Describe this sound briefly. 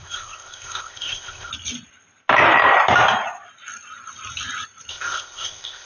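Dishes, pots and pans clattering and clinking as they are washed by hand at a sink, in irregular bursts with short pauses between them.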